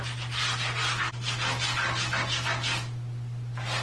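Old toothbrush scrubbing grime off the edge of a bathtub where it meets the wall, in quick back-and-forth strokes that pause briefly near the end.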